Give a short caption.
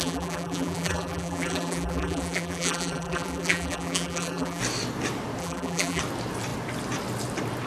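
Close-up mouth sounds of a man eating rice and dry smoked pork with his hand: wet chewing, smacks and small clicks scattered throughout.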